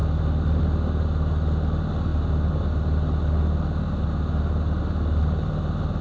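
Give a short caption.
Mustang II light aircraft's piston engine and propeller in steady cruise, a loud, even drone heard from inside the cockpit.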